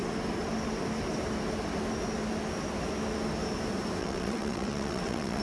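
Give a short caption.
Train running past on the railway.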